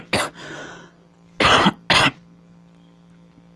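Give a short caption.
A person coughing.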